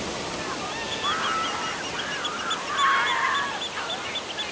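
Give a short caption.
Laughing gulls giving short calls.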